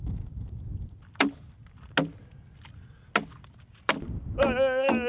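An axe chopping into a log with four sharp chops about a second apart. Near the end a held, wavering note begins: a voice or an instrument.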